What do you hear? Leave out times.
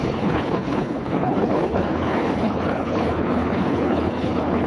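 Botchan Ressha replica locomotive's diesel engine running while the train rolls along tram rails, with wheel and running-gear rattle.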